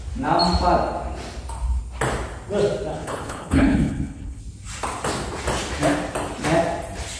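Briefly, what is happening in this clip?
Table tennis rallies in a doubles match: the ball clicking quickly back and forth off paddles and the table, in runs broken by short pauses between points.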